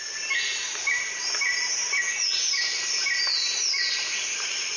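A steady high insect drone, with a bird chirping over and over about twice a second and a few falling high calls.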